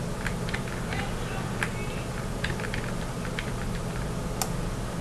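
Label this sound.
computer keyboard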